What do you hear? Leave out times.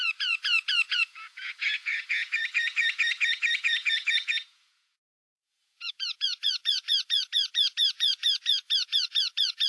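Eurasian wryneck singing.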